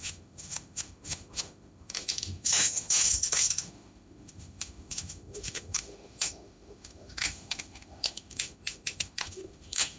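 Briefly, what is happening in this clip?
A brush scrubbing the tip of a motorcycle spark plug to clean it: dry, scratchy strokes with scattered small clicks.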